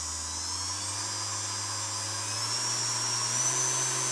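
Brushed motor of a TM variable-speed mini bench polisher whining as its speed knob is turned up. The pitch rises steadily and levels off near the end as it reaches full speed.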